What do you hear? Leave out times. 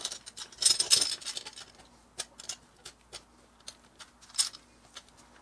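Irregular clicks, taps and light rattles of small metal and plastic toy-truck parts being handled and fitted together: a Mini Tonka stake truck's pressed-steel chassis, wheel axles, stake body and cab being reassembled by hand.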